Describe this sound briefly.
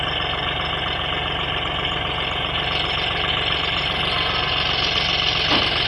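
John Deere 5210 tractor's three-cylinder diesel engine idling steadily with the tractor standing still.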